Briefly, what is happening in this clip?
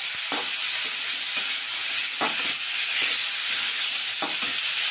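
Chickpeas frying in hot oil in a metal kadhai, a steady sizzle, with a metal spatula scraping and knocking against the pan now and then as they are stirred.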